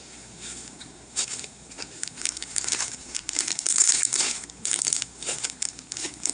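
Blue slime squeezed and stretched by hand, giving dense crackling, sticky popping and tearing sounds that start about a second in and are loudest about halfway through.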